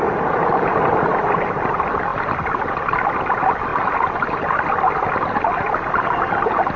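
Irrigation water rushing and splashing, a steady gush that fades out near the end.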